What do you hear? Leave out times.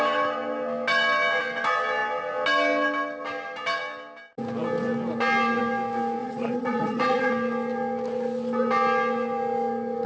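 Church bells ringing, repeated strikes each leaving a long ringing tone.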